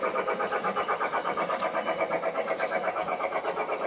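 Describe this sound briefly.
Toy train running around a circular track.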